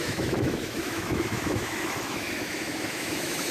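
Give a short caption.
Floodwater cascading down a stone wall and steps into a swollen river, a steady loud rushing of water.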